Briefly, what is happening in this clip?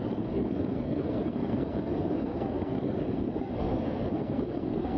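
Steady rush of wind and road noise from a car driving at highway speed, picked up by a camera mounted on the hood, with the engine and tyres mixed into the noise.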